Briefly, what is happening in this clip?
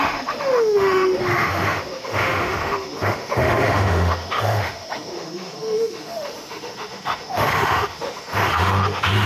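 A Rottweiler and a yellow Labrador play-fighting, mouth-wrestling with growls and grunts in irregular bursts.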